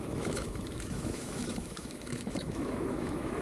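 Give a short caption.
Mountain bike riding down a dirt flow trail: tyres rolling over the dirt in a steady rumble, with many sharp rattles and knocks from the bike over bumps.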